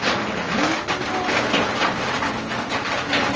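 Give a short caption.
Doves cooing in low, drawn-out calls several times, with soft scratchy paintbrush strokes on wood.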